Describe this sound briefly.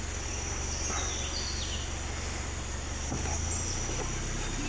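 Forest ambience: a steady high-pitched insect drone with scattered bird chirps.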